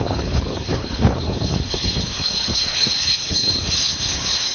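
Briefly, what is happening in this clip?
McDonnell Douglas MD-80-series airliner on short final, passing low overhead.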